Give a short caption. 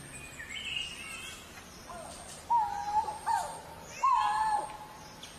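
Coral-billed ground cuckoo calling: several short hooting notes that drop slightly in pitch, at uneven gaps, with higher bird notes among them.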